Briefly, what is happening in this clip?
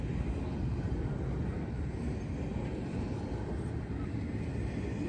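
Intermodal freight train cars rolling past with a steady low rumble.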